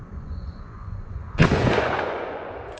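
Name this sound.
revolver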